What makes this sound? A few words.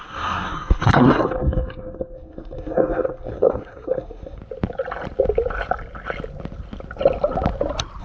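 water splash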